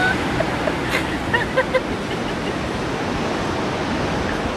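Surf washing over a rocky shore, a steady, even noise of breaking waves.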